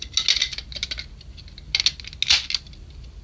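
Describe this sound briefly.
Hard plastic parts of a DX Super ToQ-Oh combining robot toy clicking, clacking and snapping as it is taken apart into its toy trains.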